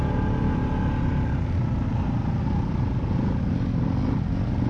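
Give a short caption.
Off-road bike engine running steadily while riding the trail.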